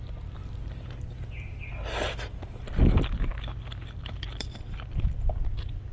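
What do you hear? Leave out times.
Close-up mouth sounds of eating noodles.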